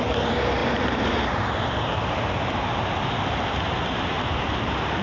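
Steady traffic noise from a multi-lane highway, with trucks, vans and cars passing.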